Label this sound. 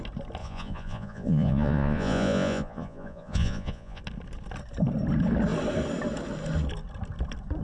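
diver bubbles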